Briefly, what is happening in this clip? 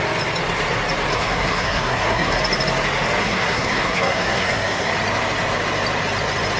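Steady vehicle engine running sound.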